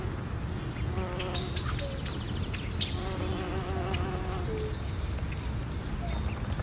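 Insects buzzing in short, wavering bouts, with thin high-pitched tones over a steady low rumble.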